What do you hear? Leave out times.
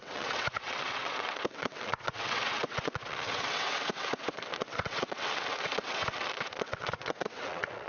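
Fireworks display: aerial shells launching and bursting one after another, sharp bangs over a continuous crackling and fizzing of burning stars.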